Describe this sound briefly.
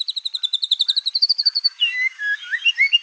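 A black-tailed white-rumped shama singing.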